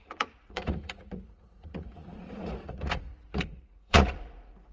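The top front window of a John Deere 35G mini excavator's cab being pulled down along its rails and shut: a run of clicks and rattles, then a heavy thunk about four seconds in as it closes, followed by a couple more knocks.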